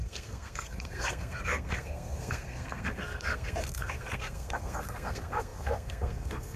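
Rottweilers rolling on their backs in the grass, panting, with many short irregular scuffs and rustles over a steady low rumble.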